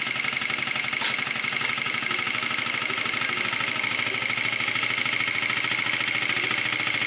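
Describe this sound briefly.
German-made post-bed glove sewing machine running steadily, stitching a glove. Its motor and needle mechanism make a continuous high whine and hum.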